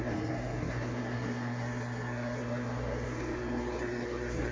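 Steady low hum of aquarium pumps and filters running, with an even drone that does not change.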